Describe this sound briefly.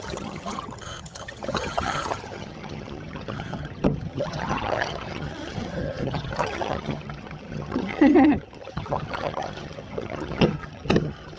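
Kayak paddle strokes.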